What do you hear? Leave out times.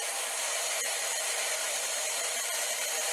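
Electric blender motor running steadily at full speed, chopping greens into pesto.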